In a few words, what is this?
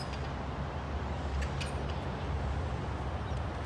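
excavator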